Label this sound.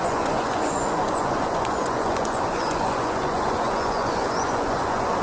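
outdoor ambience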